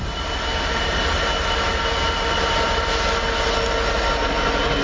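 British Rail Class 66 diesel-electric locomotive 66141 hauling a freight train of open box wagons toward the listener. Its two-stroke V12 diesel engine runs under load as a deep rumble with a steady whine over it, growing slightly louder as the locomotive nears.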